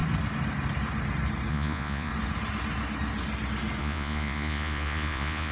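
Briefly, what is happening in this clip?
Pickup truck engine idling: a steady low hum, with a few faint clicks.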